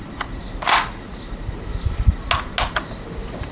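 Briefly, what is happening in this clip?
Clicks from a WE L85A2 gas blowback airsoft rifle being handled and cocked.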